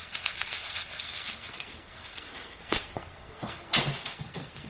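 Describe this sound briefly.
Crumpled paper ball crinkling as it is squeezed and handled in a hand.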